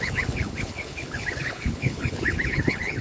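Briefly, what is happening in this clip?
Young goslings and ducklings calling continuously in short, high peeps that come in quick runs.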